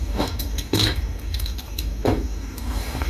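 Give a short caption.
Several sharp clicks and light knocks of test leads and a probe clip being unhooked and set down on a workbench, over a steady low hum.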